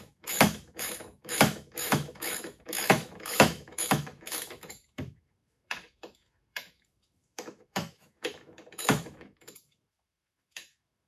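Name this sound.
ratchet wrench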